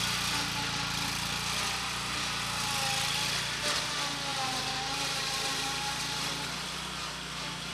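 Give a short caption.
Zero-turn riding mower's engine running steadily while the mower drives away across a steep slope, growing gradually fainter.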